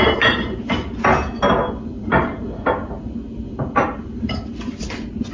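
Dishes and decor pieces being handled: a dozen or so separate clinks and knocks, some with a brief ring, growing sparser near the end.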